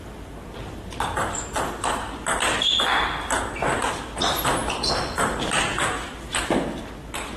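Table tennis rally: a celluloid-type ball ticking off the bats and the table in quick alternation, starting about half a second in. A heavier thump comes near the end.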